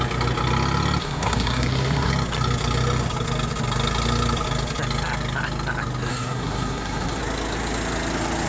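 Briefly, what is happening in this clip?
A 1928 Willys-Overland Whippet Model 96's four-cylinder engine idling steadily, running sound just after starting up.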